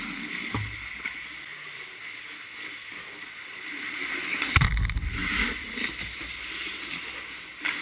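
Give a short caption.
Ice hockey play heard from inside the goal: sharp clacks of sticks and puck, skate blades scraping the ice, and runs of low thuds close to the net as the goalie moves and drops. Players' voices call out now and then.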